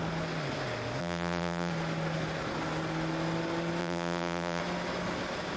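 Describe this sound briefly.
Motorcycle engine pulling at steady revs at speed, with loud wind rush on the microphone.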